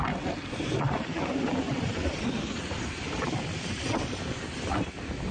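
Wind buffeting the microphone: a constant low rumble with several stronger gusts.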